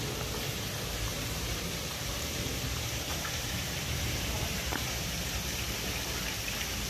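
Steady rain falling on wet paving and pool water, an even hiss, with one small click about five seconds in.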